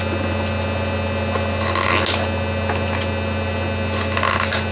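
Pages and cover of a large hardcover picture book being opened and turned: a rustle with a sharp click about one and a half seconds in and a short run of rustles near the end, over a steady electrical hum.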